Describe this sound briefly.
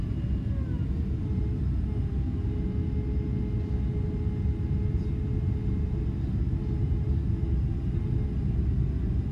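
Cabin noise inside a Boeing 767-300ER descending on approach with flaps extended: a steady low rush of airflow and engine noise.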